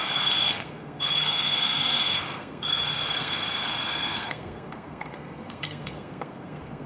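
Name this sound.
cordless drill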